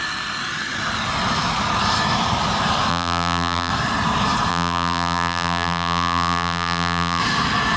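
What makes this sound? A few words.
propane torch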